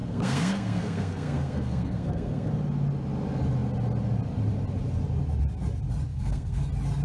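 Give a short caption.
Chevrolet 5.3-litre LS V8 running loud.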